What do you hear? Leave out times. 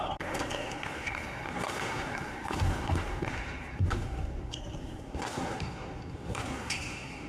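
Badminton rally: sharp smacks of rackets striking a shuttlecock back and forth at irregular intervals, with short squeaks of shoes on the court floor and footfalls between the hits.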